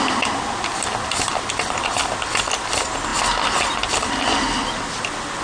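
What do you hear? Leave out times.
Small screwdriver turning out a retaining screw on the back of a brass lock cylinder: scattered faint metallic clicks and scrapes.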